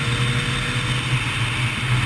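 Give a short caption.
Wind rushing over a motorcycle-mounted action camera at highway speed, with a sport bike's engine rising in pitch several times as it accelerates.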